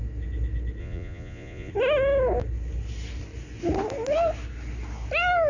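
Young tabby-and-white kitten meowing three times, each short call rising and then falling in pitch.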